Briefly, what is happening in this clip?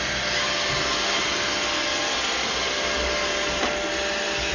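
Robot vacuum running with a steady whirring hiss.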